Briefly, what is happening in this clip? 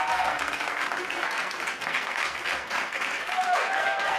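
Crowd applauding and cheering, with raised voices and whoops over dense clapping.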